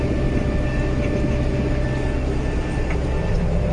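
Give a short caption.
Tractor engine running steadily under load, heard from inside the cab, with a steady high whine over the drone, as it drives a rotary hay tedder turning grass.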